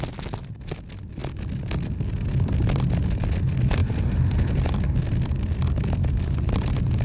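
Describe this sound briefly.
Wind buffeting the microphone during a bicycle ride.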